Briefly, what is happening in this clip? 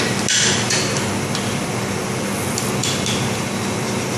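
Handling noise from plastic security cameras and their antennas being screwed on: scattered clicks, knocks and rustles of small hard parts.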